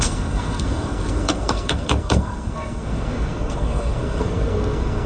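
Street-stall background with a steady rumble of traffic, and a quick run of about five sharp clicks and taps from utensils about a second in.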